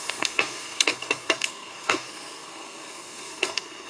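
Sharp, irregular clicks and ticks while a wrapped doll and its packaging are handled. About ten come close together in the first two seconds, then two more near the end.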